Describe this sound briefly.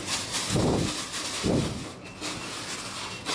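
Plastic bag crinkling and rustling as it is pulled off a boxed subwoofer, with cardboard handled alongside.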